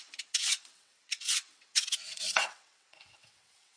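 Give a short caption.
Vegetable peeler scraping the skin off a raw sweet potato in quick repeated strokes, with short pauses between runs.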